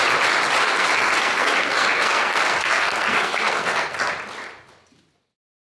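Audience applauding, a dense steady clapping that fades away about five seconds in.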